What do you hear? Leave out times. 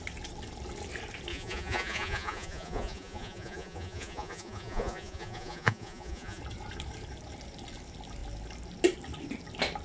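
Kitchen work with water: irregular clinks and knocks of pots, dishes and utensils over running or splashing water.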